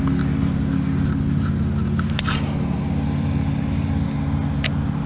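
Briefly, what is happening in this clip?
A steady low mechanical hum, like an engine running at an even speed, with two sharp clicks.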